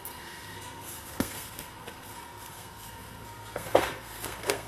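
Thick cardboard game tiles and a punchboard being handled and set down in a box: a light tap about one and a half seconds in, then a louder knock with a short rustle near the end.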